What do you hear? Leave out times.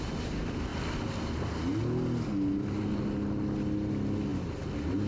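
Jet ski engine running under way, its pitch rising and falling again and again as the throttle is opened and eased, over a steady rushing noise.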